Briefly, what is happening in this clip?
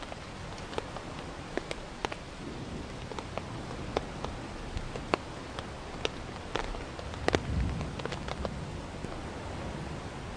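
Steady rain falling on the tent fabric overhead.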